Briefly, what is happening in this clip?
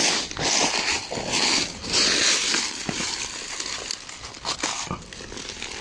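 Footsteps crunching and rustling through dry fallen leaves, with brushing against low undergrowth.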